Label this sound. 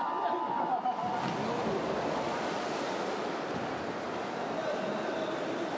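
swimmers splashing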